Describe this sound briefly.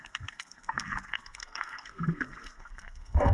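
Sea water heard through an underwater camera: scattered sharp clicks and crackles.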